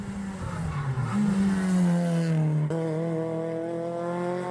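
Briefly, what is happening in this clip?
Renault Clio rally car at full throttle.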